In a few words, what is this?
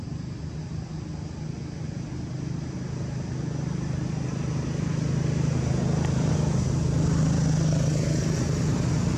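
engine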